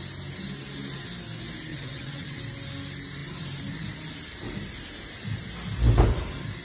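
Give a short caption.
Spray adhesive hissing in long bursts broken by brief pauses, as glue is sprayed for the mat pads.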